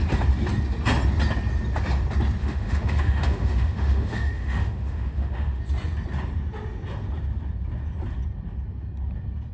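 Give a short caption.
Freight train's covered hopper cars rolling past: a steady low rumble with repeated clicks of wheels over rail joints.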